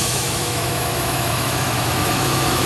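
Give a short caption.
Diesel commuter-train locomotive engine running with a steady low drone.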